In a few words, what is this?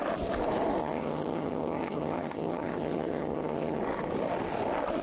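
rumble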